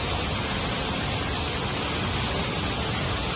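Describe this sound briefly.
Loud, steady rushing roar of a flash-flooded river torrent in spate.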